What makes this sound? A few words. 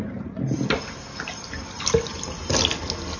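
water tap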